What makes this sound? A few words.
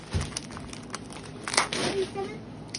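packing material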